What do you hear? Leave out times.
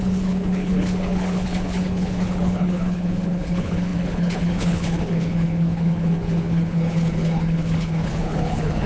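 Inside a single-deck bus while it drives: a steady low engine and drivetrain hum over a continuous rumble.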